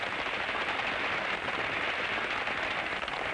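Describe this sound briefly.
Hoofbeats of galloping horses and a runaway stagecoach.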